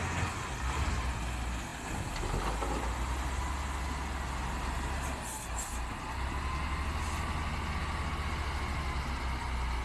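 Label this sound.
dump truck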